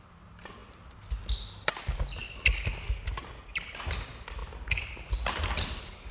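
Badminton rally on a wooden sports-hall court: sharp racket hits on the shuttlecock, shoe squeaks and footfalls on the floor, starting about half a second in and coming thick and fast.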